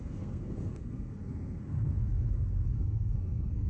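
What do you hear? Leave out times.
Car driving on a dirt and gravel road: a steady low rumble of tyres and suspension on the rough surface.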